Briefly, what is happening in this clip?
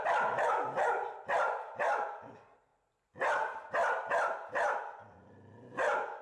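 Young red-nose pit bull barking at an iguana in four quick runs of several barks each, with short pauses between the runs.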